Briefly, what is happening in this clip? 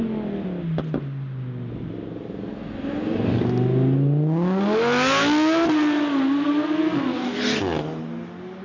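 Several sports cars accelerating hard away one after another, each engine's pitch climbing through a gear and dropping at the shift, with a few sharp cracks in between.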